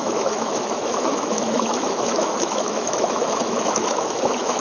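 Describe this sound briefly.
Shallow stream flowing over rock: a steady rush and trickle of running water.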